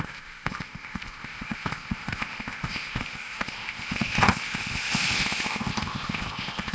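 Bicycle rattling over a bumpy dirt-and-gravel road, picked up by an action camera mounted on the bike: a quick, irregular stream of knocks and jolts, with one harder jolt about halfway through and tyre hiss growing in the second half.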